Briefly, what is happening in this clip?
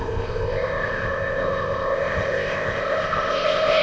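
A 7-inch FPV quadcopter's T-Motor F90 motors and Gemfan 7-inch propellers whining in a straight dive.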